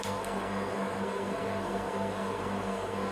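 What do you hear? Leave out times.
Steady hum of a rolled-ice-cream cold-plate machine's refrigeration unit.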